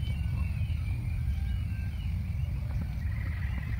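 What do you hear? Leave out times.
Outdoor ambience: scattered faint bird chirps and a steady high whine over a low rumble.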